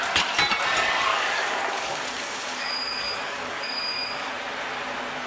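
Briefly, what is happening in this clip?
Special-purpose drilling machine working a valve lifter: flood coolant splashing and hissing over the drill and fixture.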